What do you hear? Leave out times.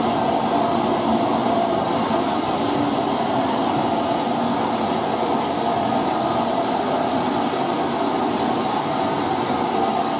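LMS Stanier Class 5 4-6-0 steam locomotive drawing its coaches slowly into the platform.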